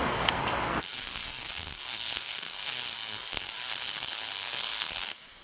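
MIG welding arc on steel under argon-CO2 shielding gas: a steady high hiss that starts about half a second in and cuts off suddenly about a second before the end, as the welder lays the bead and lets off the trigger.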